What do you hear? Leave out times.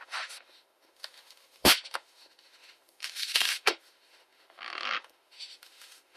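Brown cardboard mailer box being torn open by hand: irregular ripping and crackling of cardboard and paper tape, with a couple of sharp snaps as it gives way.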